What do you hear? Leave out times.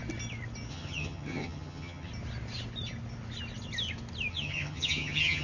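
Birds chirping.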